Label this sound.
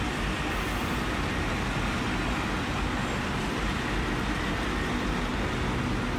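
diesel locomotive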